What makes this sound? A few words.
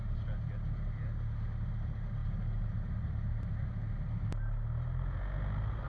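aircraft engine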